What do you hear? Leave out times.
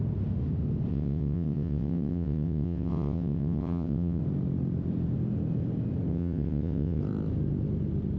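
Small-bore motorcycles running steadily at cruising speed in a group ride, their engines close and loud.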